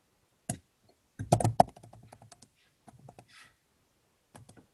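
Computer keyboard typing: a single keystroke, then a quick run of keystrokes about one and a half seconds in, followed by scattered lighter taps.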